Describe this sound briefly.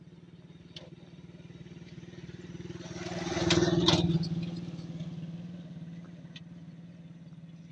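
A motor rickshaw driving past close by.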